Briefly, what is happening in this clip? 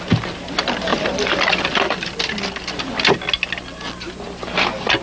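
Irregular dry clicks, knocks and scrapes at an uneven pace as exhumed human bones are handled and set into a metal-lined coffin, over a faint steady hum.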